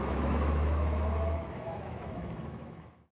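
A motor vehicle running, with a deep steady hum that drops away about halfway through. The sound starts and stops abruptly between brief silences.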